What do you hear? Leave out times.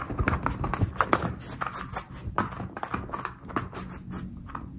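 A small dog playing tug with a fabric toy.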